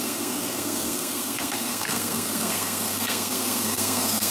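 Diced onion frying in sunflower oil in a pan, a steady sizzle that grows a little louder in the second half, with a few sharp clicks of handling about a second and a half to two seconds in.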